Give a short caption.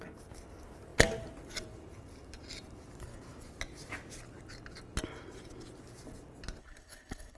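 Steel screwdriver tips scraping and clicking against a steel snap ring as it is pried out of the rear wheel bearing bore.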